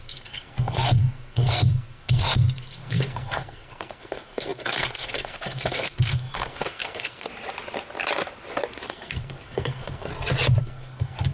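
Hands unwrapping and opening a sealed cardboard box of trading cards: plastic shrink wrap crinkling and tearing, cardboard rubbing and scraping, with dull knocks as the box is handled on the table. The handling comes in irregular bursts, loudest about half a second in and again near the end.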